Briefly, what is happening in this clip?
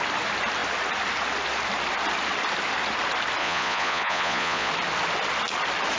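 Steady rush of flowing water.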